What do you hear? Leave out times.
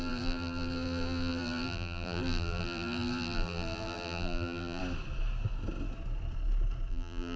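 Off-road motorcycle engine under load, revving up and down again and again as the rider works through the course, with a heavy low rumble beneath it.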